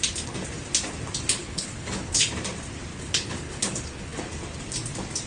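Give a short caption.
Steady rain falling, with frequent irregular louder drops striking close by.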